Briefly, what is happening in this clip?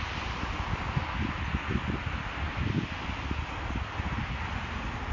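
Car interior driving noise: a low engine hum that shifts in pitch under steady tyre and road hiss.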